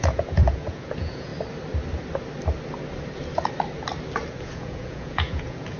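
Plastic baby food cups being handled, giving a scatter of small clicks and knocks. The loudest come about half a second in, with lighter taps later.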